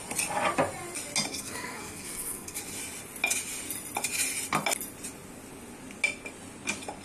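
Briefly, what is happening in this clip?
A spatula scraping crystallised sugar (tagar) that has stuck to a kadhai out into a steel bowl, with irregular scrapes and sharp knocks of the spatula against the pan and bowl.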